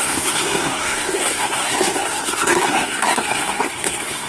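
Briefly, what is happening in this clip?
Electric motors and gears of RC rock crawlers whining as they climb a rock face, with several sharp clunks of tyres and chassis against the rock.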